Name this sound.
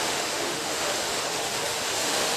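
noise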